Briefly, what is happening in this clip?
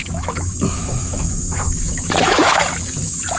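Water sloshing around a small fishing boat.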